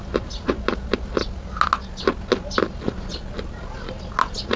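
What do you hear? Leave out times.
Sticks of school chalk being bitten and crunched: a run of sharp, irregular crunches and snaps at uneven intervals, a few of them much louder than the rest.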